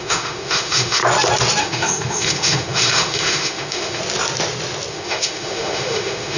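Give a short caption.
Kitchen knife cutting through peeled pineapple and tapping on a plastic cutting board.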